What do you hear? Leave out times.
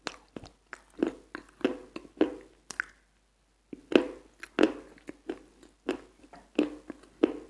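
Close-up mouth sounds of eating a soft creamy dessert off a spoon: wet smacking and chewing clicks.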